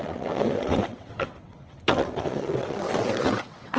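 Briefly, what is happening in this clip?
Skateboards rolling on concrete and rock, with repeated sharp clacks of boards popping and landing over several separate runs.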